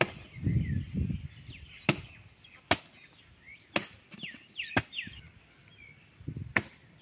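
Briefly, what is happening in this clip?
Axe chopping dry, rotten logs.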